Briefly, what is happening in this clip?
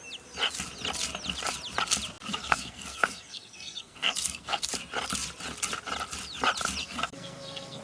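Domestic chickens clucking, with small birds chirping high and many sharp clicks and taps.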